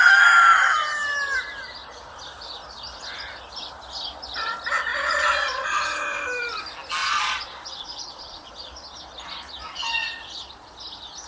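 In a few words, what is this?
rooster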